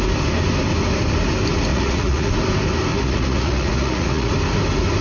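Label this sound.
background noise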